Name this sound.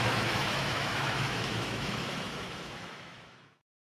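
water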